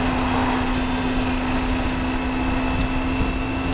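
Triumph Tiger 800 three-cylinder motorcycle engine running steadily at cruising speed, with a steady hum over heavy wind and road rumble.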